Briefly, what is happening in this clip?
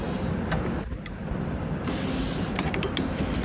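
Hikari automatic elastic-band sewing machine running a sewing cycle: the sewing head stitching.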